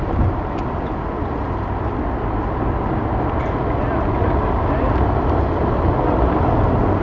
Berlin: Vermessungspunkt Maybachufer / Bürknerstraße - Klangvermessung Kreuzkölln ::: 18.01.2011 ::: 16:51